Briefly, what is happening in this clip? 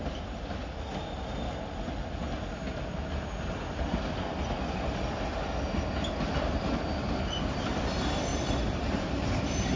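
A freight train of tank wagons hauled by an ST44 diesel locomotive approaches and rolls past close by, growing steadily louder. The wheels clatter over the rail joints, with short high wheel squeals now and then.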